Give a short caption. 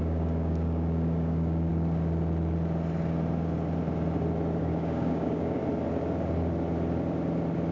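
Aircraft engine and airflow noise in the cockpit through the flare, touchdown and rollout.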